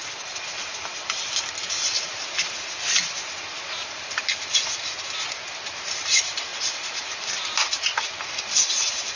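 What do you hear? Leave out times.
Thin origami paper being folded and creased by hand: faint, irregular crinkling with many short, sharp crackles and a few louder snaps scattered through.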